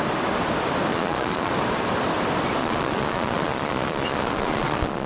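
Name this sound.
stream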